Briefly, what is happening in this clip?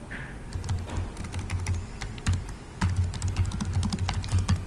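Typing on a computer keyboard.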